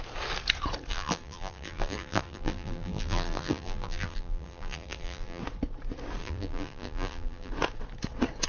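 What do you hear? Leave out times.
Close-up crunching and chewing of crumbly frozen ice, a steady crackle of bites, with a metal spoon scraping through the ice in a plastic tub.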